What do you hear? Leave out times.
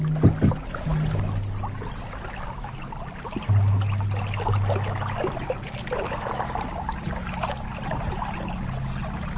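Water lapping and trickling around a wooden canoe as it moves through the water, with a fine crackle of small splashes.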